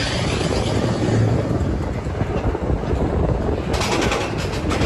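Seven Dwarfs Mine Train roller coaster train running with a steady rumble, and a rapid run of clacks near the end.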